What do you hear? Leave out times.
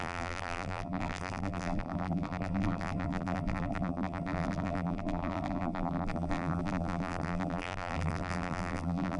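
Steady engine and road noise of a running motor vehicle, a constant low hum under a broad rushing noise.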